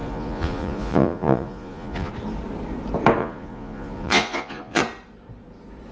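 Dishes and utensils clattering as they are handled: about half a dozen separate sharp knocks and clinks, the loudest about one and four seconds in.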